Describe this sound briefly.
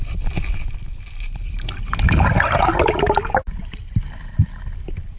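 Underwater sound picked up by a diving camera: a muffled low rumble of moving water with scattered clicks and scrapes.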